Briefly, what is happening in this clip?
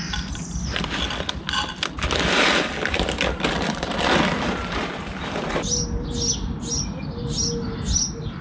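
Bird seed scattered by hand onto a board.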